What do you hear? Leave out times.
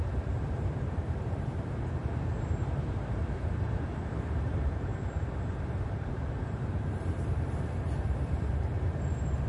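Tugboat's diesel engine running steadily, a continuous deep, low sound.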